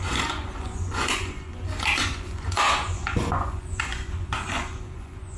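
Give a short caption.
Thin plastic mooncake trays and a clear plastic wrapper crinkling and clicking as they are handled and pushed across a glass table, in a string of short crackles.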